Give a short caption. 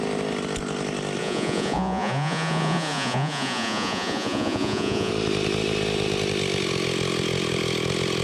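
Stihl 031AV two-stroke chainsaw cutting wood under load, its pitch wavering.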